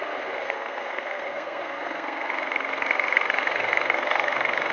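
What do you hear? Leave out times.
Royal Enfield Classic 350's single-cylinder engine running on the road, its exhaust heard from a car following close behind, mixed with steady road and traffic noise.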